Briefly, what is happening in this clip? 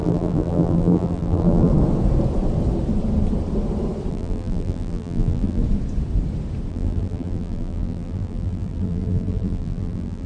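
Long roll of thunder over rain falling on a pool.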